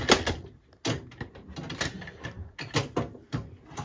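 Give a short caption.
Plastic cutlery tray of a Bosch Serie 4 dishwasher being handled off and back onto its runners: a string of irregular clatters, knocks and sliding scrapes.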